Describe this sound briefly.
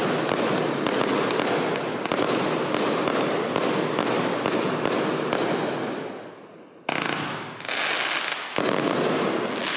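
216-shot fan-pattern firework compound cake (Signature Show) firing in dense rapid volleys of shots and bursts.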